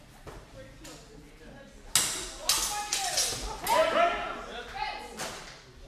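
A longsword fencing exchange: quiet at first, then from about two seconds in a flurry of sharp clacks of sword blows, mixed with loud shouting, lasting about three seconds.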